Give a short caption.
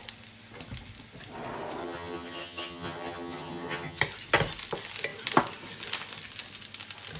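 Food frying in hot oil in a nonstick frying pan: the first part holds only light clicks and handling noises.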